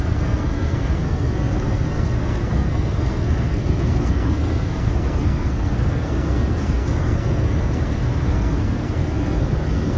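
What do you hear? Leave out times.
Boeing 787-9 airliner in flight, heard from inside the cabin: a steady low rush of airflow and engine noise that holds an even level throughout.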